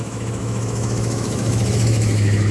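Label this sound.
passing vehicles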